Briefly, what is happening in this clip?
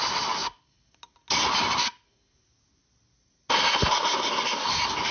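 A handheld compressed-air tool fired in five loud hissing bursts while the air-drill housing and parts are cleaned. The first burst is short and stuttering.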